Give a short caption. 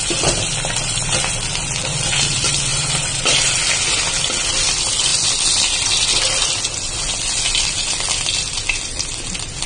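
Pomfret frying in hot mustard oil in an aluminium kadai: a steady sizzle, with a couple of sharp clicks of the metal spatula against the pan as the fish are lifted out.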